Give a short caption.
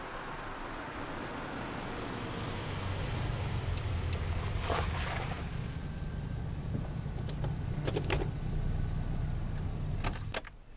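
A Toyota sedan drives slowly over a dirt track with a low engine rumble, and its tyres crunch on the ground. A few sharp clicks and knocks follow.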